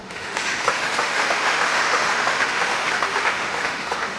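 Audience applauding: many hands clapping, swelling about half a second in and dying away near the end.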